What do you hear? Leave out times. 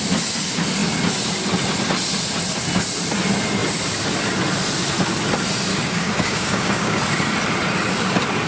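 Queensland Railways DD17 class steam locomotive 1051 passing close by under steam: rapid exhaust beats over a loud steam hiss as it approaches.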